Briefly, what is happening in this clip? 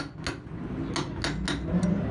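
Sharp metal-on-metal taps and clinks, about ten in quick groups of two or three.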